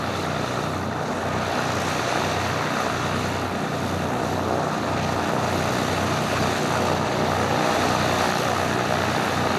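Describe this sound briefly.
Cessna T303 Crusader's twin turbocharged six-cylinder piston engines running at taxi power, propellers turning, growing slowly louder as the aircraft taxis closer.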